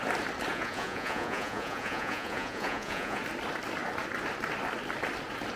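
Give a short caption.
Audience applauding.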